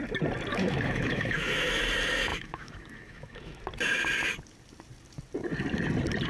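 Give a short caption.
Scuba diver breathing through a regulator underwater.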